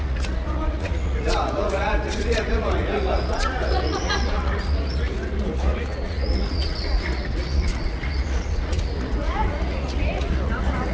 ulica heroja Tomšiča, maribor, slovenija - swifts, walkers
summer evening, swifts, walkers, steps, spoken words ....
Maribor, Slovenia